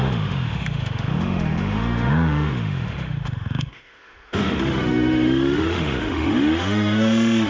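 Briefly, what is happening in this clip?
KTM enduro motorcycle engine revving up and down over and over under load on a steep, rocky climb.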